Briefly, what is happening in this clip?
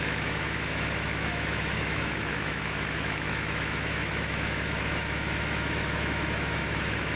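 Tractor-driven wheat thresher running steadily: a constant engine hum under a steady hiss of the threshing drum and blower.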